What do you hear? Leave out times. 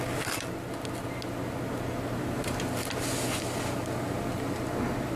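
Steady mechanical drone of a machine running outside, a racket, with a few light clicks and knocks scattered over it.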